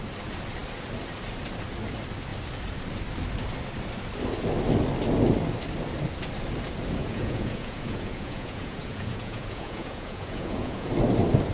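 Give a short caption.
Steady rain falling.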